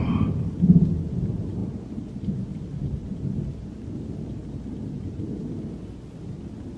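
Thunder rumbling: a loud crack right at the start with a short falling high sound, a second swell about half a second in, then a low rumble that slowly dies down.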